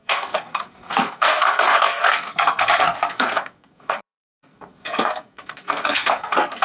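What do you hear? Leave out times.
Handling noise from an airsoft rifle and costume gear.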